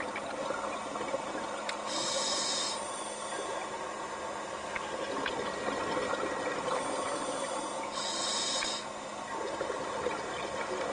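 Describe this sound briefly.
Scuba diver breathing through a regulator underwater.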